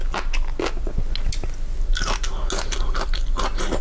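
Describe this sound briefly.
Close-miked eating of raw shrimp and crunchy sides: continuous crunching, biting and chewing, full of small crackling clicks.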